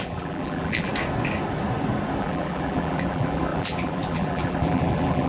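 Scissors snipping at a cat toy's card-and-plastic packaging: a few faint, sharp snips, the clearest near the start and one about three and a half seconds in.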